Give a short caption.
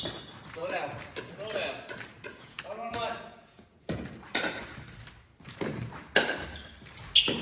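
Indoor pickleball play: repeated short knocks of paddles hitting the plastic ball and the ball bouncing on a hardwood gym floor, scattered irregularly, with indistinct voices in a large, hard-walled gym.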